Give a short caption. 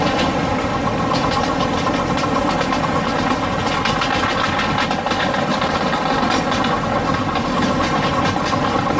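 A 7½-inch gauge ride-on miniature train running along its track: a steady mechanical engine hum.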